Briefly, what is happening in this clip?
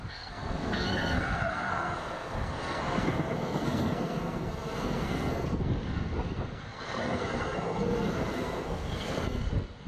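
Amtrak passenger train passing close by at speed.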